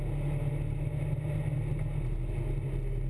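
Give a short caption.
Onboard sound of a Nissan S12 with an FJ20E 2.0-litre four-cylinder engine running hard on track.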